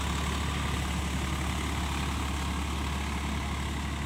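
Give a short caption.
Swaraj 855 FE tractor's three-cylinder diesel engine running steadily under load while it pulls a rotavator through wet, muddy soil.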